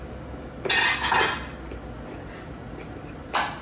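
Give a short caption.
Eating at a table with plates.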